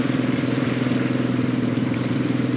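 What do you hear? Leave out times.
An engine runs steadily with a low, constant hum that holds one pitch and does not change speed.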